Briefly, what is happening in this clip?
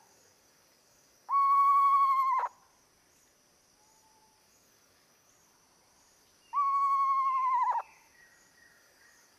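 Eastern screech owl calling.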